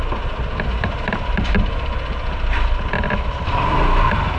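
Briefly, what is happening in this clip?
Motorcycle engine running at low speed.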